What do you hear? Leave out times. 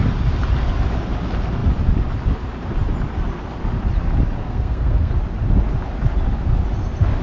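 Low, gusty rumble of wind buffeting the microphone, swelling and dipping unevenly, over a faint outdoor city background.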